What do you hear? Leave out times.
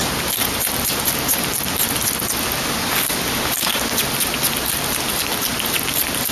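Skunk chewing and biting at food, an irregular run of small wet clicks and crunches from its mouth, some coming in quick clusters.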